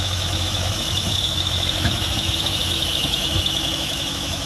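Case 580B backhoe loader's engine running steadily as it pushes snow with its front plow blade, with a steady high-pitched whine over the engine note.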